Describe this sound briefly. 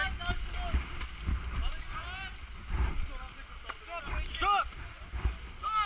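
Rafters' voices calling and shouting over river water and wind buffeting the microphone.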